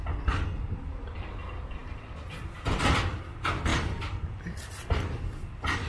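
Covered freight wagons of a freight train rolling slowly past: a low rumble of wheels on rail, broken by irregular metallic clanks and knocks, the loudest about two and a half seconds in.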